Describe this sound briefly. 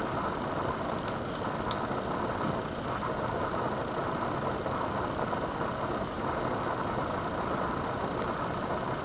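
Steady background noise, like a fan or machinery running, at an even level. A few faint, light metallic clicks come through it as a small flathead works at a stuck bearing on a fishing reel's shaft.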